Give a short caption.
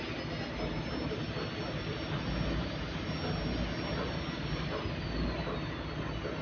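A boat's engine running steadily, a low rumble.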